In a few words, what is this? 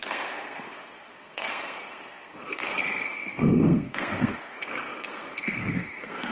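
badminton shuttlecock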